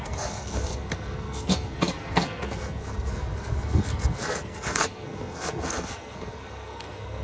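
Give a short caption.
Roofing work by hand on shingles and flashing: irregular scrapes and sharp knocks and taps over a steady low rumble.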